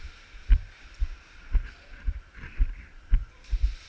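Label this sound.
footsteps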